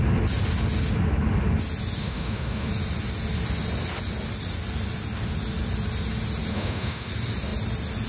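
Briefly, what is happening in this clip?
Compressed-air gravity-feed spray gun hissing steadily as it sprays automotive clearcoat onto a car body, with pass-to-pass changes in the hiss.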